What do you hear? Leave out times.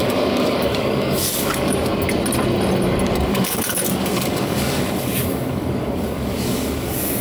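A car's interior while driving slowly: a steady low engine and road hum, with scattered light clicks and rattles inside the car.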